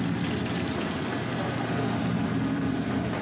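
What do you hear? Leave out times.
Hot oil in a commercial deep fryer sizzling steadily around breaded cutlets as they fry, a continuous bubbling hiss with fine crackle. A steady low hum of kitchen machinery runs underneath.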